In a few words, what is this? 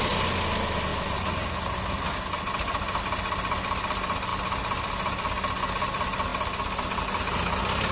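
tractor engine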